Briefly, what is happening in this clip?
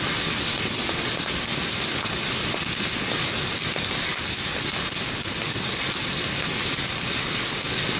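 Bacon and mushrooms sizzling in a steel frying pan over an open wood fire: a steady hiss with frequent sharp pops throughout.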